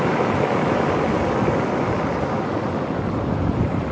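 Sport motor yacht running at speed on the water: a steady rush of engine and hull-and-wake water noise, slowly getting a little quieter.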